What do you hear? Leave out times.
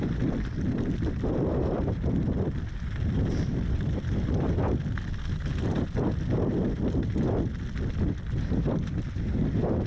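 Santa Cruz Bronson mountain bike descending rocky singletrack at speed: a steady rush of wind on the helmet-mounted microphone over the tyres crunching on loose rock and the bike's frame and chain rattling, with uneven surges as it hits bumps.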